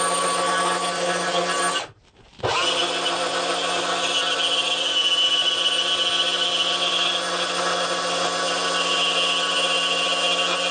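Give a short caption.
Hercules 20V cordless brushless deep-cut band saw cutting steel railroad track. After a few knocks.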